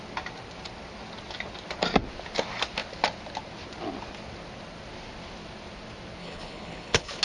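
Novritsch SSG24 spring-powered airsoft sniper rifle shooting: a sharp crack about two seconds in, a few lighter clicks just after it, and another sharp crack near the end.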